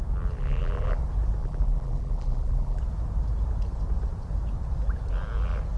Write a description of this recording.
00:04 Berlin, Königsheide, Teich - pond ambience